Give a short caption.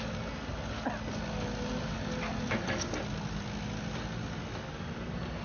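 Heavy diesel engine of a Caterpillar tracked excavator running steadily while it digs soil and loads a dump truck, its note shifting slightly as it works. A few sharp knocks and clunks stand out.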